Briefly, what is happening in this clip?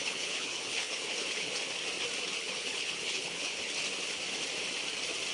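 Heavy rain pouring steadily onto wet pavement, a constant even hiss.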